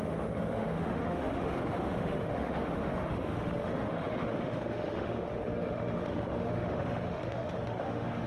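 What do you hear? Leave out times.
Firefighting helicopter hovering low over a lake, a steady loud rotor and turbine sound, with its rotor wash whipping spray off the water.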